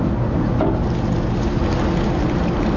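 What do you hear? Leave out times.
A fishing party boat's engine running steadily, a low drone.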